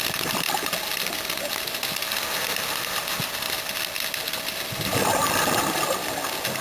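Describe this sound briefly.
Underwater sound of scuba diving.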